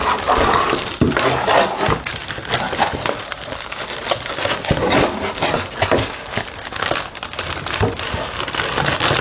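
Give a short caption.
Cardboard packaging inserts scraping and a clear plastic (polyethylene) bag crinkling as a lamp is lifted out of its box and handled: irregular rustling with small knocks.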